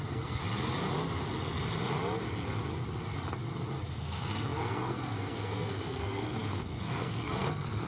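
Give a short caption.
Engines of several derby trucks revving at once, their pitches climbing and falling over and over above a steady low engine drone.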